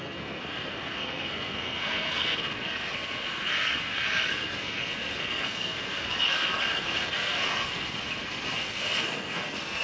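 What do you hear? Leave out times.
Jet engines of an Airbus A320-family airliner at takeoff thrust during the takeoff roll and lift-off: a steady loud roar with a high whine that slowly falls in pitch.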